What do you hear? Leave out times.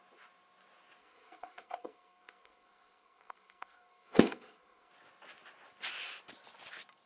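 A snowboard with bindings handled on a carpeted floor: light clicks and knocks.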